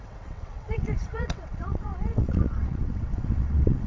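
Wind rumbling on the microphone, with distant shouts from people across an open field and a sharp click about one and a half seconds in.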